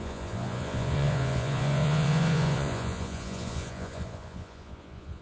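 Jeep Compass Trailhawk's 2.0-litre diesel engine revving hard as the SUV struggles through deep mud and slush. The engine note climbs about a second in and drops away after about three seconds.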